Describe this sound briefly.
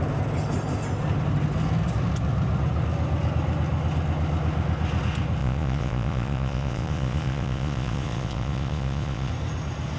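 Diesel switcher locomotive's engine running steadily as it pulls a cut of flatcars past, with wheels clicking on the rails.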